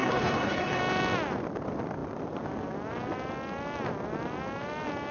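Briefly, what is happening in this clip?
Parrot Disco fixed-wing drone's electric motor and propeller buzzing in flight.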